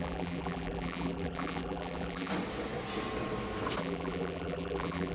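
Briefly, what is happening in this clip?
Vinyl cutting plotter contour-cutting a printed sticker sheet: a steady motor hum under many irregular sharp clicks as the cutting head and the media feed move back and forth.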